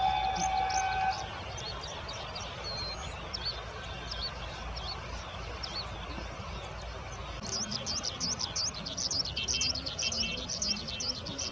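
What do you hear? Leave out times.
Oriental skylark calling.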